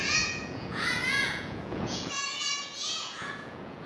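Children's voices speaking, high-pitched, over background noise that falls away a little past halfway.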